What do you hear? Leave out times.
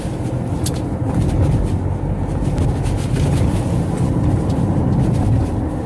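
Car driving, heard from inside the cabin: a steady low rumble of engine and road noise, with a few faint knocks.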